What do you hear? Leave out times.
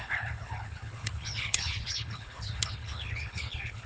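Birds chirping, many short high calls in quick succession, over a steady low rumble.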